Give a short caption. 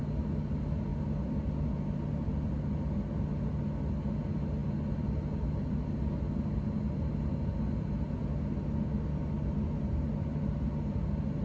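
Boeing 737-800 cabin noise during taxi: the CFM56-7B engines at idle thrust making a steady low rumble and hum, with a faint high whine above it.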